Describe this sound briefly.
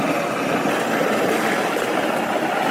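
Express passenger train running, a steady rumble of wheels and carriage noise.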